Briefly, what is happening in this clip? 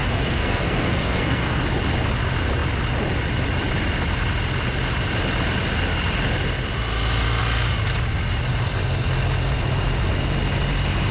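BMW R1200GS Adventure's boxer-twin engine running under way, with heavy wind and road noise over the camera microphone. The low engine note shifts a few times.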